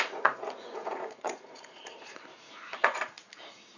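Light metallic clicks and taps from a small bit screwdriver and its metal bits being handled, scattered irregularly with a small cluster about three seconds in.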